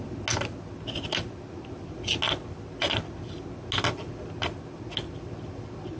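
Small, sharp clicks and taps of a pen and fingers handling an HC-SR501 PIR sensor circuit board, about fifteen ticks, some in quick pairs, over about five seconds.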